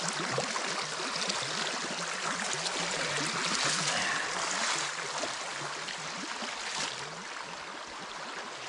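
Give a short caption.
Shallow creek water rushing over rocks in a riffle, a steady rush.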